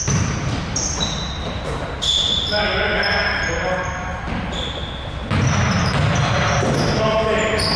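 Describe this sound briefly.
Basketball bouncing on a hardwood gym floor with sneakers squeaking and players calling out, all echoing in a large hall.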